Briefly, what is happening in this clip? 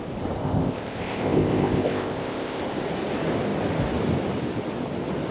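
Ocean surf.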